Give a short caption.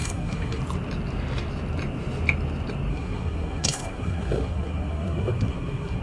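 A person chewing soft, egg-soaked French toast close to the microphone: faint wet mouth clicks and smacks over a low steady room hum.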